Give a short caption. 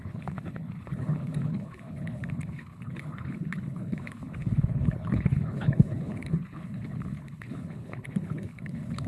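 Water sound recorded underwater: a low, uneven, muffled rumble of moving water.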